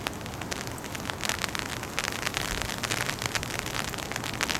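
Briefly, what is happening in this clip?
Rain pattering: a dense, irregular run of small drop ticks over a faint hiss.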